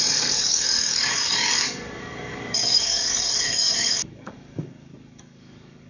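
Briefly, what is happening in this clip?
Metal-cutting chop saw running and cutting aluminum tubing.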